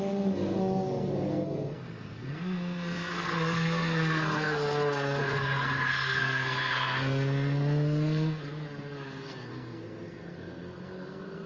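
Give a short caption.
Renault Clio hatchback driven hard through tight turns, its engine revving up and falling back again and again as the driver works the throttle.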